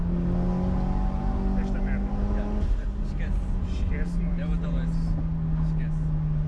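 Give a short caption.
Mitsubishi Lancer Evo VIII's turbocharged four-cylinder engine heard from inside the cabin.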